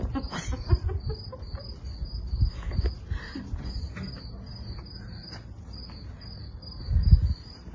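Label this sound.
cricket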